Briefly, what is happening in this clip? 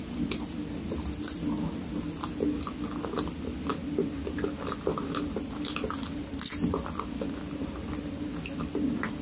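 Close-miked chewing of soft layered chocolate cake: small wet mouth clicks and smacks, irregular.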